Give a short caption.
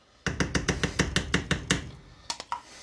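Metal spoon scraping thick tomato paste out of a tin can and clinking against the can and pot.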